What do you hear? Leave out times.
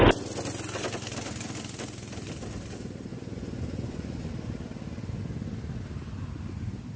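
IZh motorcycle running on its cultivator engine, loud and close from the rider's seat.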